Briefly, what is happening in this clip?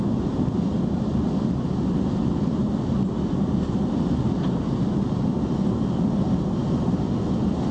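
Steady cabin noise of an Airbus A310-325 in flight: an even, low roar of engines and airflow heard from a seat beside the wing.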